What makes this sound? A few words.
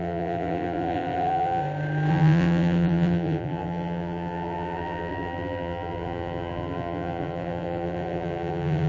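race car engine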